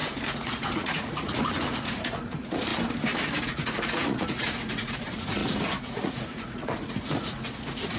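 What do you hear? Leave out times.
Chihuahuas' paws and claws pattering and scrabbling on a plastic tarp and in a plastic tray as the dogs play, making frequent short scratches, taps and rustles. A faint steady hum runs underneath.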